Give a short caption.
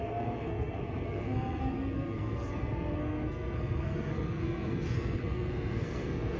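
Seoul Metro Line 6 train with Mitsubishi IGBT-VVVF traction equipment, heard from inside the car.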